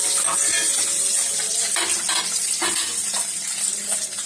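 Hot oil sizzling and bubbling in a metal kadai, with a steady hiss. A few sharp clicks and pops come about two to three seconds in and again near the end.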